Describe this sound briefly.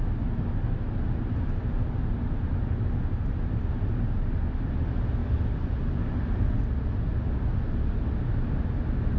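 Steady road and engine noise inside a Suzuki Hustler kei car cruising at expressway speed through a road tunnel, a constant low drone without changes.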